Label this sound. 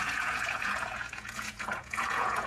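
oil pouring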